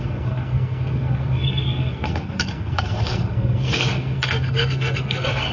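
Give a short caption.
A spoon or ladle scraping and clicking against the pot of chicken curry, a series of short scrapes and knocks over a steady low hum.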